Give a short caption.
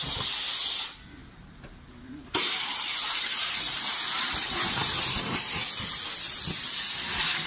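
Hand-held high-pressure water lance hissing steadily as it sprays down the side of a railway coach.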